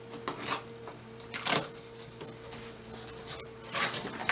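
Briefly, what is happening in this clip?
Cardboard printer box being opened and unpacked by hand: irregular sharp knocks, scrapes and rustles of the cardboard flaps and styrofoam packing.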